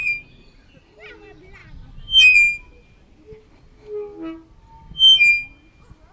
Kraków, Lasek Wolski, playground
merry-go-round
Kraków, Poland, May 2011